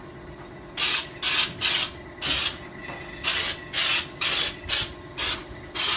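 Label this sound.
spray gun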